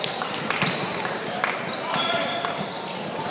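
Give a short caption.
Live indoor basketball game sound: a basketball bouncing on a hardwood court, with short sharp knocks and squeaks, under the calls and chatter of players and spectators, echoing in a large gym hall.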